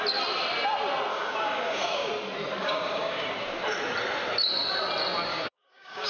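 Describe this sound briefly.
Basketball game in a gym hall: many voices of spectators and players talking and calling out over one another, a basketball bouncing on the court, all with the hall's echo.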